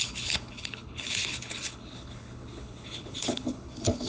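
Thin plastic film crinkling and crackling as it is peeled and pulled around a hard plastic earbud charging case. Sharp crackles come in short clusters near the start and again about one and a half seconds in, with a quieter stretch before more crackling near the end.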